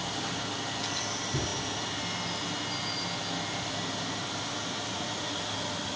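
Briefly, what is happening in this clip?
Small electric die grinder running at speed, spinning a long flexible-shank carbide bur, with a steady whir and a few sharp clicks.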